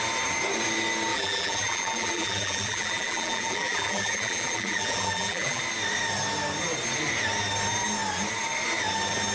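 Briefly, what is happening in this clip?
Cordless stick vacuum cleaner running with a steady high whine, first with a small brush head on a fabric sofa.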